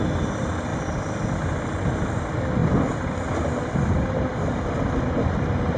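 Sennebogen 870 M material handler's diesel engine running as the wheeled machine travels across the yard, a steady low machine noise. A faint steady whine joins about two and a half seconds in.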